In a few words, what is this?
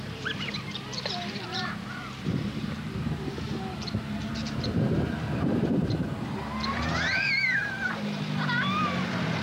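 ATV engine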